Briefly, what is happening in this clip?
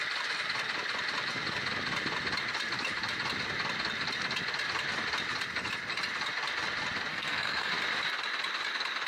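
Escorts diesel tractor engine running hard with a rapid, even knock, straining to drive its wheels out of deep mud.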